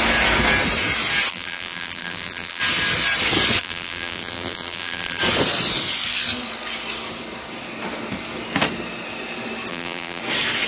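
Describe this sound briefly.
Handheld grinder with an abrasive disc deburring the edge of a steel flat bar.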